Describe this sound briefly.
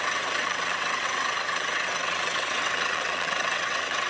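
Truck-mounted borewell drilling rig running steadily while it drills, its engine drone mixed with the rush of muddy slurry and cuttings blown out of the borehole.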